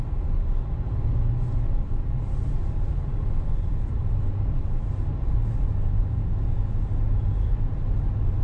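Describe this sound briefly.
Road and engine noise inside the cabin of a moving car: a steady low rumble.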